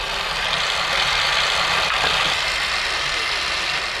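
Tap water running steadily from a kitchen faucet into a stainless steel sink as hands are rinsed under it, with one brief click about halfway through.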